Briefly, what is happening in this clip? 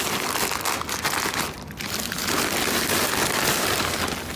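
A plastic poly mailer being torn open and the plastic-wrapped bags inside handled: continuous crinkling and crackling of thin plastic.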